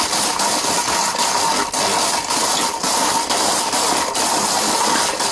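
Orpat 1600-watt steel-bush mixer grinder running at full speed, grinding a chunk of brick to powder in its small stainless-steel jar. It gives a loud, steady whine with irregular knocks from the brick pieces hitting the jar.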